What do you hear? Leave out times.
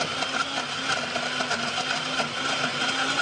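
Oster glass-jar blender running at full speed, blending frozen bananas, oats and protein into a smoothie. Its motor pitch dips and recovers over and over.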